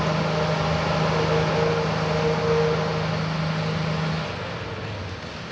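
Diesel engine of a small rail maintenance vehicle running steadily in the rail yard. Its steady hum stops about four and a half seconds in, and the overall sound then fades.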